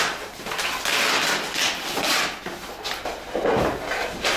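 Cardboard packaging rustling and scraping as the white flat-pack panels of an IKEA bookcase are slid out of their box, in a series of short scrapes and knocks.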